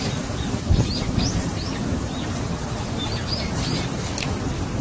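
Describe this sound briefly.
Small birds chirping repeatedly in short high calls, over a faint low rumble, with a few soft knocks.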